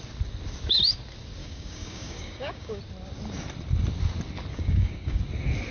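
A single short, high, rising chirp or whistle about a second in, the loudest sound here, followed by soft low thuds and rustling of footsteps through dry grass.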